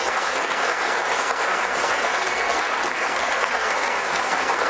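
Audience in a hall applauding steadily, a dense even clapping.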